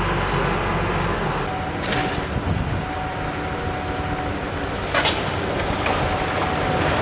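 Construction machinery running steadily, then a long-reach demolition excavator working on a brick tenement: its engine running, with masonry crashing down twice, about two and five seconds in.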